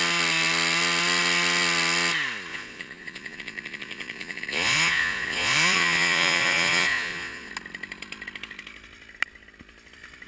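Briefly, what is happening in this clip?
Stihl top-handle two-stroke chainsaw idling and revved to full throttle.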